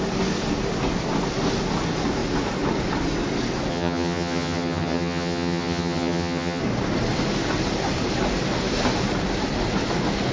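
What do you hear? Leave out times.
Steady hissing rush of a sauté pan flambéing over a gas burner on a commercial range, the sauce sizzling as the flames burn off it.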